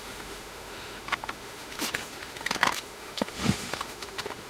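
A screwdriver and the sheet-metal case of a small UPS being handled during disassembly: a sharp click, then scattered light clicks and ticks, with one duller knock about three and a half seconds in.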